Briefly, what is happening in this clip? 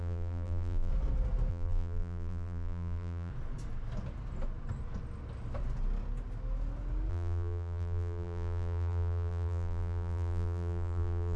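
London bus heard from the driver's cab while driving.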